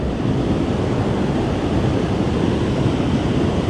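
A small mountain stream rushing over a rocky cascade into a pool: a steady wash of running water.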